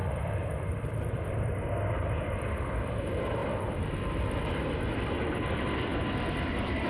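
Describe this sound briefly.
Airbus A330-800neo airliner's Rolls-Royce Trent 7000 jet engines at climb power during takeoff. The noise grows steadily louder as the plane comes closer overhead.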